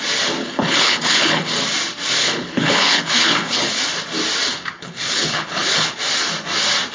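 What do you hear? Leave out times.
Hand sanding with sandpaper on a block, rubbing down dried spackle filler along the rounded rim of a kayak cockpit opening in back-and-forth strokes.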